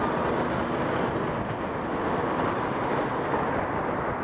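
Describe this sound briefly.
Steady riding noise from a moving bicycle: wind buffeting the camera's microphone and tyres rolling on wet pavement, with motor traffic passing alongside.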